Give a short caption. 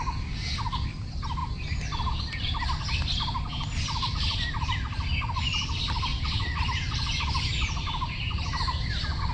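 Birds chirping and squawking.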